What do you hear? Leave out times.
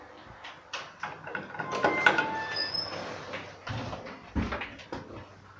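Inside a KONE elevator car: scattered clicks and knocks.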